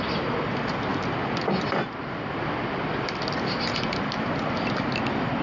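Two sharp knocks close together about two seconds in, then light ticks and clicks as a mounting bolt and washer are handled, over a steady background hiss.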